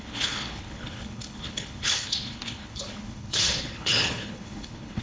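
Hand tools and parts being handled: scattered light clicks and taps, with two sharper knocks about half a second apart a little past halfway.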